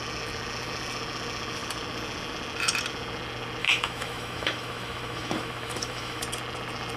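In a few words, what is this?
containers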